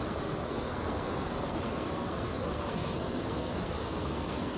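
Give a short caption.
Creek water rushing steadily over rocks, with a few faint clicks.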